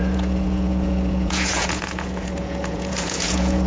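Two short bursts of rustling handling noise, about one and a half seconds in and again around three seconds in, over a steady low hum.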